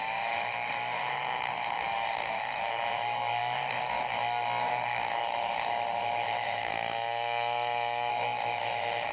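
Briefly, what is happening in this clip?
Stihl 070 two-stroke chainsaw idling briefly.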